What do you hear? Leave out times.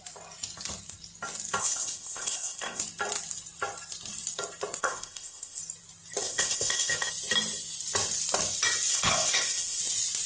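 Garlic and onion frying in oil in a nonstick frying pan, sizzling, while a wooden spoon stirs and scrapes the pan with many small clicks.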